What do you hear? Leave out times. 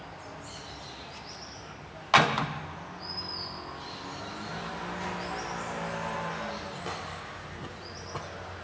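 Scattered sharp clicks and knocks of small hard objects being handled and set down by hand, with birds chirping in the background.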